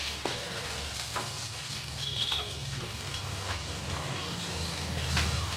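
Fish frying in a pan of hot oil: a steady sizzle with scattered crackles and pops.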